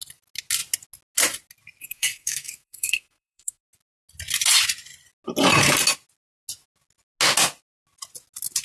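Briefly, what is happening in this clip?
Eggs being cracked one after another on the rim of a glass bowl: sharp taps and shell cracks in short clusters, with quiet gaps between.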